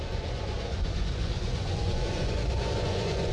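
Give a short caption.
Reading & Northern steam locomotive 425 approaching along the track, sounding its whistle in three long blasts.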